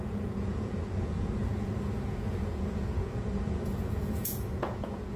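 Steady low background hum, with one short sharp snip about four and a half seconds in as bonsai shears cut through the soft, succulent stem of an adenium (desert rose).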